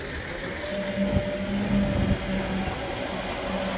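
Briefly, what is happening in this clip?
Motor vehicle's engine running and growing louder, with a steady drone over a rumbling noise.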